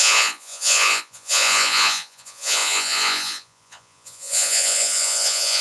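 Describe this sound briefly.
A turning tool cutting a spinning wooden spindle on a lathe.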